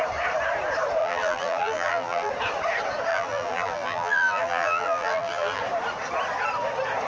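A pack of many dogs barking and yelping over one another in a continuous, excited chorus.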